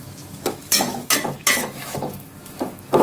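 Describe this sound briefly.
Spatula stirring chunks of spice-coated beef in a pot.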